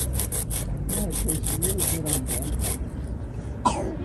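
A new Kool-Stop rubber rim-brake pad scraped rapidly back and forth on a concrete sidewalk, about six strokes a second, stopping about three seconds in. The pad's face is being scuffed on the concrete in place of sandpaper.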